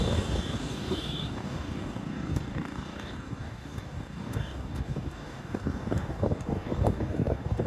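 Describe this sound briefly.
Wind buffeting the microphone while riding a bicycle along a road, with road noise throughout.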